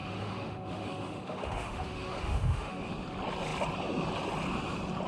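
Shallow water lapping and sloshing, with a brief low buffet of wind on the microphone about two seconds in.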